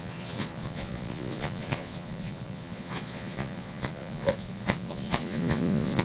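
Basketball bouncing on an outdoor concrete court, a scattering of sharp knocks at uneven intervals. A bird cooing sits low in the background, strongest near the end.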